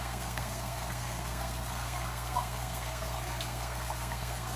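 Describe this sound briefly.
Aquarium filtration water trickling and splashing steadily into a sump or filter section, with small scattered droplet ticks, over a steady low hum.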